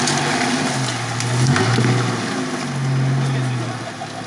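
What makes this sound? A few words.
SUV engine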